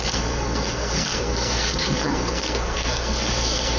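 Soft mouth sounds of someone tasting pepper powder: a few quiet lip smacks and chewing noises about a second apart, over a low steady room hum.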